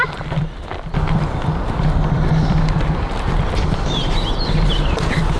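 Quick footsteps on grass, with a steady rushing noise from the moving, handheld microphone.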